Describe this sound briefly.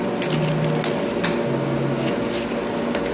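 Foil trading-card booster pack wrapper being crinkled and torn open by hand, with a few sharp crackles.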